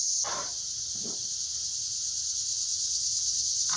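Steady high-pitched insect chorus that drops sharply in loudness under half a second in and carries on more quietly. Near the end come light scrapes of a metal utensil against an aluminum frying pan as a hoe cake is worked loose to flip it.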